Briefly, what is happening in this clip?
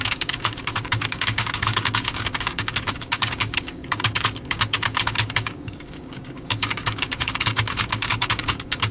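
Fast, continuous typing on a computer keyboard.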